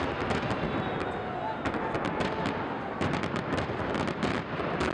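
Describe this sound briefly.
Fireworks display: aerial shells bursting overhead, with many sharp bangs and crackles in quick succession and no let-up.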